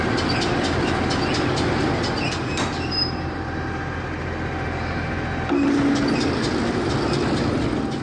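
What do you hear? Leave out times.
Vicon RV 1901 baler-wrapper combination running over the steady sound of the tractor driving it, with squealing that sounds like steel grinding on steel somewhere in the baler, a fault whose source is not yet found.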